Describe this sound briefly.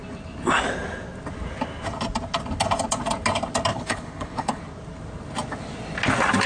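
Handling noise from a metal float valve being fitted onto a plastic bucket rim: many small sharp clicks and knocks, with a few short scraping rustles.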